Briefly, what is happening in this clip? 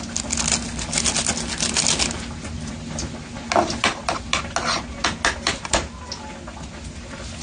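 Small kitchen handling noises from a spoon, bowl and ingredients being worked: light scratchy rustling.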